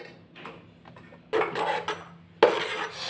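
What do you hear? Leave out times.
A kitchen knife scraping diced sausage across a plastic cutting board and onto a ceramic plate.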